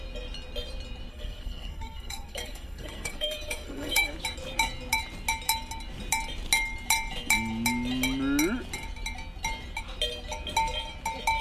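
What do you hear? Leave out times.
Several cowbells on grazing cows clanking and ringing irregularly.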